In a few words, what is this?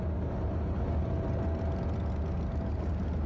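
vehicle engine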